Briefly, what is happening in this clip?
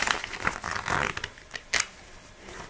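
Paper pages of a thin paperback picture book being turned and handled.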